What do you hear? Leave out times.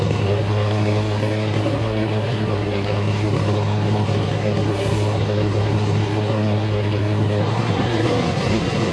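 Truck engine running while the truck reverses slowly on a gravel road, heard from inside the cab.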